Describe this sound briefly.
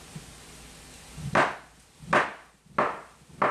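Chef's knife cutting zucchini on a plastic cutting board: a few light cuts.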